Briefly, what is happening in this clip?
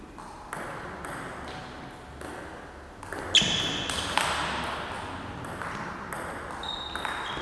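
Table tennis rallies: the celluloid-type ball clicking on bats and table in quick exchanges.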